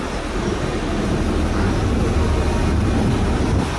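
Heavy machinery running with a steady low rumble, with a few faint knocks over it.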